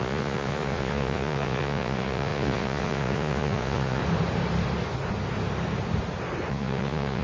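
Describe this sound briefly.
Steady rush of ocean surf breaking on rocks, mixed with wind buffeting the microphone.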